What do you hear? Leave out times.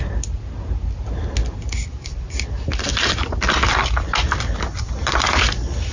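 Paper sticker labels being peeled from their backing sheet and pressed onto small plastic storage containers.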